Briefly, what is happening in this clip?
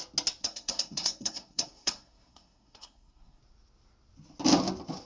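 Metal burn pot of a Breckwell pellet stove rattling and clicking as it is worked loose, a quick run of knocks.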